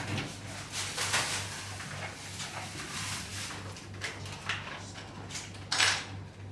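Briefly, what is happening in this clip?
Household handling noises: a door handle and latch clicking, a plastic grocery bag rustling, and kitchen cupboard doors opening and shutting in a string of sharp clicks and knocks.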